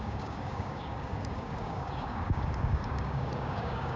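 Pony of the Americas mare's hooves walking on arena sand in soft, uneven thuds, with one sharp knock about two and a half seconds in.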